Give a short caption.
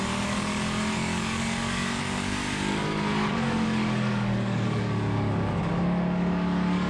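Plymouth Duster race car's engine at racing speed, heard from inside the cockpit. It climbs in pitch as the car accelerates down each straight and drops off as the driver lifts into the turns, several times over.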